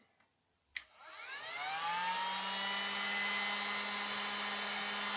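AOBEN AB4035T heat gun switched on at its first setting: a click about half a second in, then its fan motor spins up with a rising whine and settles into a steady, rather noisy blowing hum.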